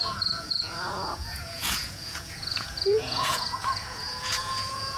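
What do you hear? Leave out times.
Domestic cat meowing.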